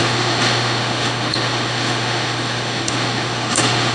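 A person quietly chewing a grilled cheese sandwich with Flamin' Hot Fritos, with a few faint mouth clicks, over a low steady hum.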